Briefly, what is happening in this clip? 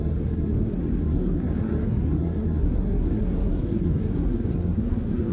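Vespa PX 150's two-stroke single-cylinder engine running through an aftermarket DRC Victory racing exhaust, its pitch rising and falling with the throttle.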